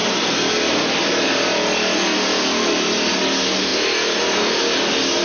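Handheld electric power tool running steadily against the wooden stem of a strip-built canoe: a constant motor hum under a dense hiss of the tool working the wood.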